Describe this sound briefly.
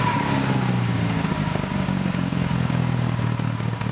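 1960 MGA Twin Cam's 1.6-litre twin-overhead-cam four-cylinder engine running steadily.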